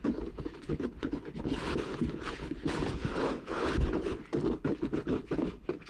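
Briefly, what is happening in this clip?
Hands rubbing, pressing and squeezing damp, crumbly breadcrumb-based groundbait in a groundbait bowl: a run of soft rustling and scraping strokes.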